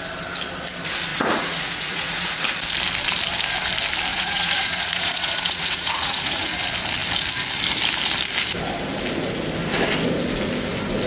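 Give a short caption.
Fish fillets sizzling and spitting in hot oil on a cast-iron griddle, a steady crackling hiss.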